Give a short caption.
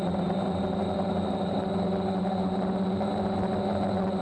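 DJI F550 hexacopter's brushless motors and propellers running in flight, a steady buzzing hum heard close up from a camera mounted on the frame.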